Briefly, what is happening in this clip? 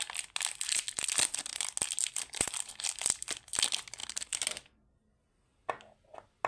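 Plastic lollipop wrappers crinkling and tearing as they are pulled off by hand. First comes a Chupa Chups wrapper.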